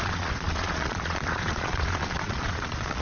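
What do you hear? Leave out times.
Steady rain falling on a wet, flooded street, with many individual drops striking close by.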